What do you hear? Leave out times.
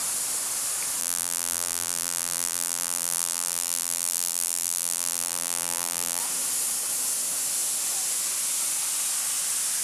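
Fiorentini EcoSmart ride-on floor scrubber running, with a steady high hiss from its suction and brush motors.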